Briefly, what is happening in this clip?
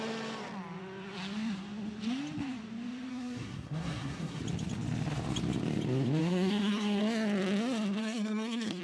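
A WRC Rally1 car's 1.6-litre turbocharged four-cylinder engine is driven hard on a gravel stage. Its pitch climbs and drops with gear changes and throttle lifts, with scattered clicks and knocks.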